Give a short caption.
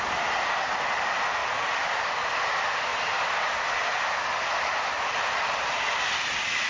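A SNCF BB 7200 electric locomotive hauling TER coaches passes close by at speed.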